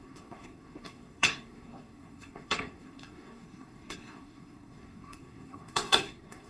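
Spoons clinking and scraping on ceramic plates during eating: a handful of short, sharp clicks a second or so apart, two in quick succession near the end, over a faint steady hum.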